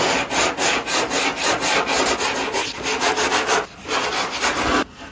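Hand sanding of cured epoxy filler on a windsurf board's nose with coarse 80-grit sandpaper on a block: quick back-and-forth scratchy strokes, about four a second, that stop about five seconds in.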